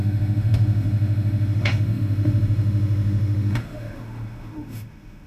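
Mini bead lathe's motor (TornaTürk T03) running with a steady hum and a fast flutter, with a few light clicks. About three and a half seconds in it is switched off with a click, and the spindle spins down, its whine falling away.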